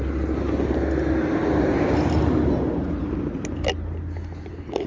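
A motor vehicle passing by, its noise swelling to a peak about two seconds in and then fading, over a steady low hum. A few sharp clicks follow near the end.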